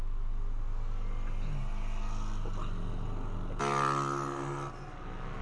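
Four-cylinder engine of a 2008 VW Polo 1.6 heard from inside the cabin, idling with a steady low hum. About three and a half seconds in, the sound changes abruptly to the engine running while the car is under way, a steady droning tone.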